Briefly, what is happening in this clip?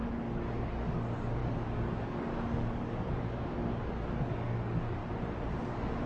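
Standing electric commuter train humming steadily from its onboard equipment, a low hum with fainter higher overtones that swells and eases a few times.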